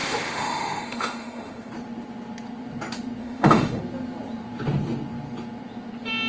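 Cab sounds of a Hakone Tozan Railway train standing still: a hiss at the start that fades over about a second, sharp clicks and knocks around one, three and four seconds in, and a short buzzer tone of about half a second near seven seconds, over a steady low hum.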